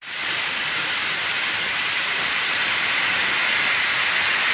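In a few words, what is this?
hiss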